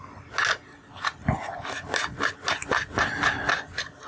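Irregular small metal clicks and scrapes of a vape tank, an iClear XL, being screwed onto the threaded connector of a Smok Groove II box mod, with hand handling noise; most of the ticks come after about a second in.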